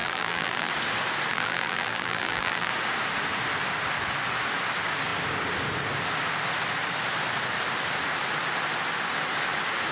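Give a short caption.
Heavy rain pouring steadily.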